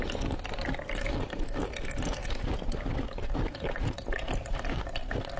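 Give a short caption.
Hard ice and freezer frost being bitten and chewed close to a clip-on microphone: dense, rapid crunching and crackling.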